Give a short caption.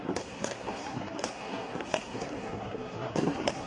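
Many fireworks going off at once: a dense, continuous din of overlapping bangs and crackling.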